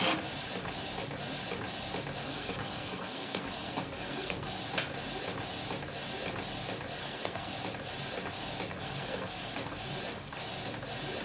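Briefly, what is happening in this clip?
Inkjet printer printing a page of photos: the print head carriage sweeping back and forth in a steady, even rhythm, with three sharp clicks along the way.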